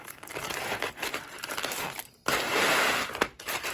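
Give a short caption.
A pile of costume jewelry (beaded necklaces, metal chains and bracelets) clinking and rustling as hands rummage through it in a tray, in an irregular run of small rattles.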